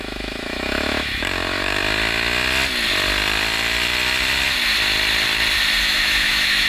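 KTM 690 Duke's big single-cylinder engine through a decat pipe and Sebring slip-on exhaust, pulling away from a stop and accelerating up through the gears. The revs climb and then drop at each of about four upshifts.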